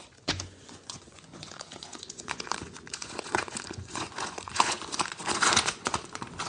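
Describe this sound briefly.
A basketball trading card pack being torn open, its plastic wrapper tearing and crinkling.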